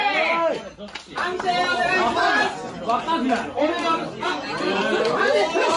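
Several people's voices talking and calling out at once, overlapping, with a short lull about half a second in.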